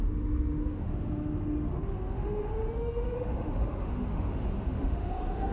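Melbourne X'Trapolis electric train's traction motors under a steady rumble: a level whine for about two seconds, then two whines that climb steadily in pitch as the train accelerates.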